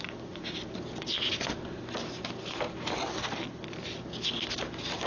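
Paper pages of a spiral-bound workbook being handled and turned: several soft, short rustles and flaps of paper.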